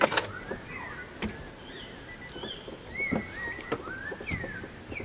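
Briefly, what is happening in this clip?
Repeated short whistled calls, each a quick rising or falling glide, go on throughout. A few rapid bursts of sharp clicks cut across them.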